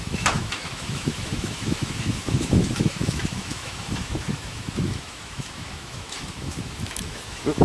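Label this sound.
handling noise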